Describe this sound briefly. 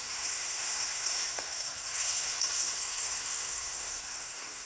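Spiced potol and fish mixture sizzling in a hot aluminium kadai as water is poured in and stirred, a steady hiss with a few light taps of a metal spatula against the pan.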